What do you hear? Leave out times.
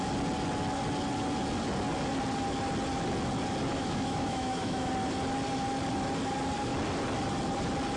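GEPRC Cinequeen cinewhoop FPV quadcopter's brushless motors and ducted propellers, recorded from the camera on board: a loud, steady buzzing whine over a hiss of rushing air.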